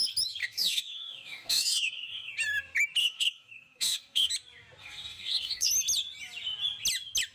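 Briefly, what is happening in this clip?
Oriental magpie-robin singing without pause in quick, varied phrases of loud whistles and sharp rapid notes.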